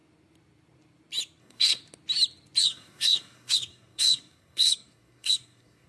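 Duckling peeping from inside its broken shell as it hatches: about nine short, high-pitched peeps, roughly two a second, each falling in pitch, starting about a second in.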